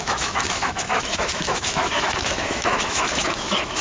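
Russian hound panting after the chase, a run of quick breaths in and out, about three or four a second.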